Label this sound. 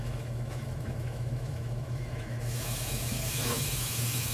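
hiss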